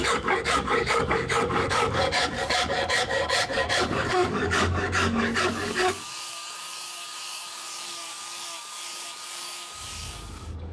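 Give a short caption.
Hand tools working rosewood: rapid back-and-forth strokes of a handsaw cutting a rosewood board.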